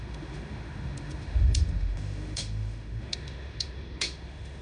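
Small hard plastic clicks and taps as a seat is pressed into a model car's plastic interior tub: about five sharp clicks, with a dull low bump of handling near the start of them.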